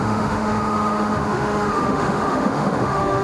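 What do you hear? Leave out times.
Meitetsu 6000 series electric train running, heard from inside the car: motor whine over the rumble of wheels on rail, the whine slowly falling in pitch as the train slows.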